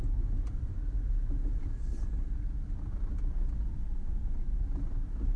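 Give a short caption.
A car driving.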